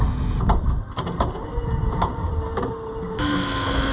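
Electric fishing reel's motor whining steadily as it winds in line, with a run of sharp clicks and knocks, over wind on the microphone; the sound changes abruptly about three seconds in.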